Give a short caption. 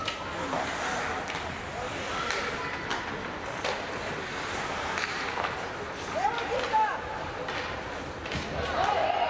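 Youth ice hockey game in an arena: players and spectators calling and shouting, with sticks and puck clacking on the ice and thudding against the boards.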